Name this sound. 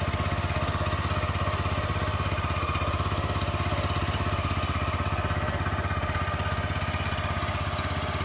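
chipper-shredder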